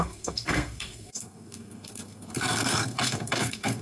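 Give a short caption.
Metal utensil clinking and scraping against a stainless steel pan of hot ghee and whole spices.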